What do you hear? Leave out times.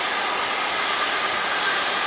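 ICE high-speed electric train running past.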